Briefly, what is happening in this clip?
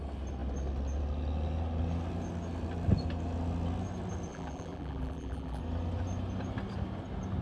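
Caterpillar D6R XL bulldozer's diesel engine running under load while it pushes soil and brush, its pitch shifting as the load changes.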